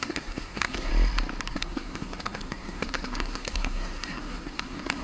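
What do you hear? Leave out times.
Trial motorcycle engine running, heard through an onboard camera, with a steady low rumble and many small clicks and taps from rain and mud hitting the camera.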